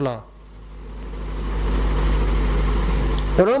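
A man's chanting voice ends a phrase, and a steady low rumble with a faint hiss fills the pause, growing louder over about three seconds. The chanting starts again near the end.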